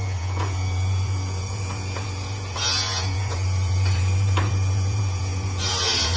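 Chicago Electric electric chain sharpener's motor running with a steady hum, its grinding wheel briefly grinding chain teeth three times: right at the start, about two and a half seconds in, and near the end, where the hum dips in pitch for a moment.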